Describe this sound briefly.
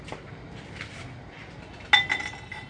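Hard objects clinking and knocking in and against a clay flowerpot as it is worked by hand.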